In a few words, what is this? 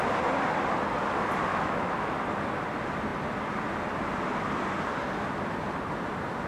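train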